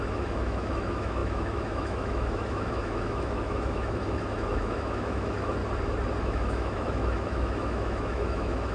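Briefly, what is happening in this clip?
Sewing machine running steadily, stitching a fabric strip down the centre of a neck piece, with a constant low hum and no pauses.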